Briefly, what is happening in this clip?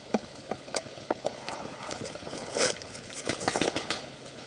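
Rustling and scraping of movement through bush, with scattered sharp clicks and snaps.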